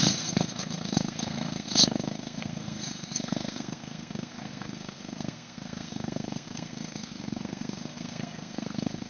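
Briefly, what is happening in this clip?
Grey tabby cat purring steadily at close range.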